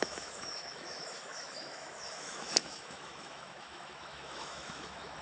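Shallow stream water running steadily, with two sharp clicks, a small one just after the start and a louder one nearly two and a half seconds in.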